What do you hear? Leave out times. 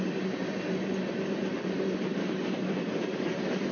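Freight train cars (tank cars and covered hoppers) rolling past at close range.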